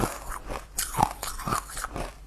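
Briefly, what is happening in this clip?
Close-miked biting and chewing of sugar-crusted blue crystal candy cubes.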